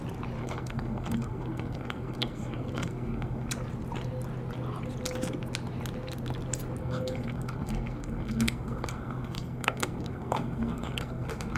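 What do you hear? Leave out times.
Close-up mouth sounds of people biting and chewing chocolate-coated ice cream bars: scattered small crunches and wet clicks, several people at once.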